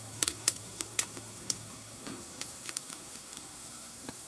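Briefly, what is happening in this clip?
Wood fire burning in an open brick barbecue, crackling with scattered sharp pops and snaps.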